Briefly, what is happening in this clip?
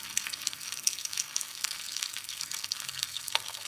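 Butter melting and sizzling in a hot nonstick frying pan, a steady fine crackle.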